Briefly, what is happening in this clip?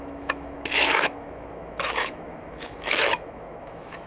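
A small metal tool scraping across a firebrick's top through a layer of white mortar, scoring grooves into it. There are a few strong strokes early.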